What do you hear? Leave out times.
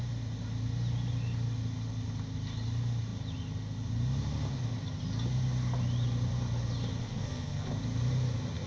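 Toyota FJ Cruiser's 4.0-litre V6 engine pulling at low revs as the truck crawls up a steep, rutted trail, the revs briefly rising and falling several times as the throttle is worked.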